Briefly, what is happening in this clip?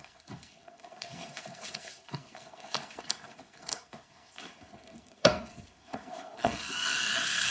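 A small electric motor, like a power tool's, running in long whining runs.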